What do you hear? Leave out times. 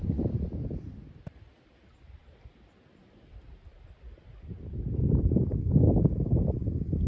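Uneven low rumble of wind on the microphone and water slapping a canoe's hull on choppy water.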